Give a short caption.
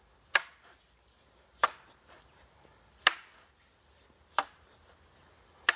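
Two long wooden staffs clacking together in a paired drill.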